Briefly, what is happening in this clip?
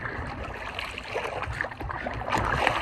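Stand-up paddleboard on a lake: a paddle dipping in uneven strokes and water splashing and lapping close against the board.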